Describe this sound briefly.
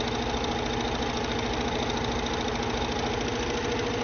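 AJITCL high-speed loop (towel) embroidery machine running at full speed, its needle heads stitching with a steady, fast, even mechanical beat over a constant hum.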